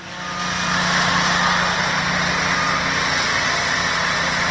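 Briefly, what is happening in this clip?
New Holland CX8.85 combine harvester running under load as it threshes barley: a steady engine and machinery drone.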